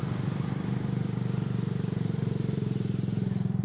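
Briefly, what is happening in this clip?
Airbus A320neo jet engines running at taxi power as the airliner rolls past.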